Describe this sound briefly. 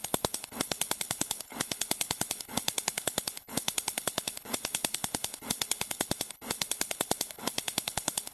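Toy cap gun firing caps in rapid succession.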